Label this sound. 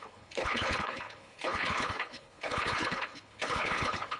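small engine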